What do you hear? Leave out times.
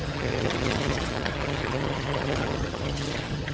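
Vehicle in motion, with heavy wind buffeting rumbling on the action camera's microphone.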